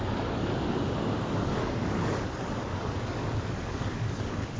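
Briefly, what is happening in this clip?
Sea waves washing and breaking over shoreline rocks, with wind buffeting the microphone.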